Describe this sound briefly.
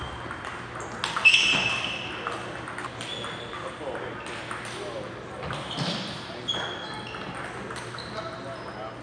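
Celluloid table tennis balls repeatedly clicking off paddles and the tabletop during fast rallies, many short sharp knocks with brief high pings, amid the echo of a large hall.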